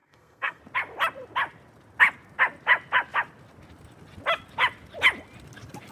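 A dog barking: about a dozen sharp, fairly high-pitched barks in three runs, with short pauses between them.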